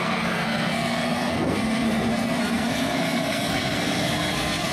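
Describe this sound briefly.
Helicopter running on the ground with its main rotor turning slowly: a steady turbine and rotor noise.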